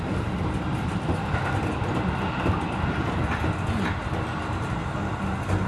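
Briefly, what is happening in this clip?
Seibu 2000N-series electric train running along the track, heard from inside the car: a steady low rumble of wheels on rail with a few faint clicks.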